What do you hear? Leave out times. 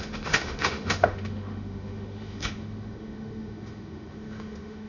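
Pizza wheel cutter rolling through a crisp baked pizza crust.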